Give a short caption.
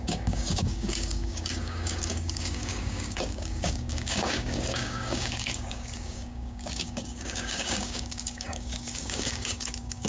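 Irregular rustling, scraping and scratching on cardboard: a printed strip dragged and flicked across a cardboard box while a cat inside plays at it.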